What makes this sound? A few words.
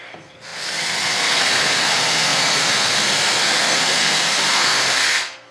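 power tool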